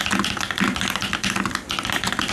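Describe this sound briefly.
Continuous fast typing on a custom gasket-mounted mechanical keyboard (AEBoards Constellation with a 1.5 mm aluminium plate and lubed Naevy r1.5 switches). It sits on a leather desk mat that damps the desk underneath, so the keystrokes come through as a dense, even stream of clacks.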